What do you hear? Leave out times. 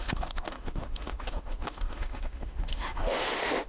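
Close-miked mouth sounds of biting and chewing spicy boneless duck feet.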